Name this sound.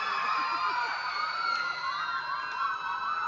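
crowd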